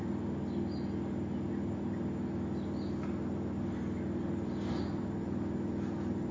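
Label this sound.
hum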